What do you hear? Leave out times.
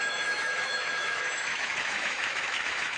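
Live studio audience laughing loudly.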